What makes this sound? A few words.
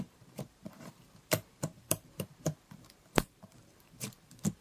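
slime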